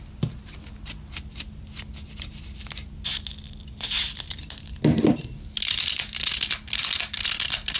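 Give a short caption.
Plastic toy train being handled.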